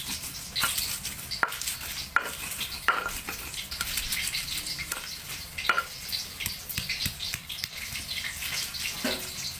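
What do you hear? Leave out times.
Stone pestle crushing and grinding shallots, garlic, chilies and tomato in a stone mortar: irregular knocks of stone on stone with gritty scraping between them.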